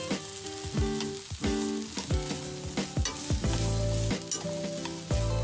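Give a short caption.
Sliced lotus root frying in a pan, sizzling steadily as it is stirred with a wooden utensil, with sharp clicks and taps of the utensil against the pan.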